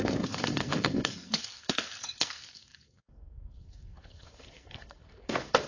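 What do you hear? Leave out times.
Glass bottles smashing, with shards crashing and clattering, in several bursts.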